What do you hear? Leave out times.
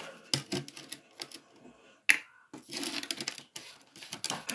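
Irregular small clicks, taps and rustles of kitchen containers being handled over a steel mixing bowl: a small bottle being capped and set down, and a cardboard box being picked up and opened.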